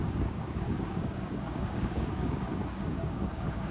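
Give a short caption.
Ship's diesel engine running steadily aboard a ferry, mixed with wind and sea noise.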